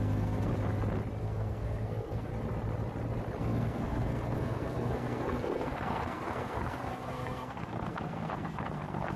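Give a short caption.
Engine of a Predator 400cc four-seat UTV driving.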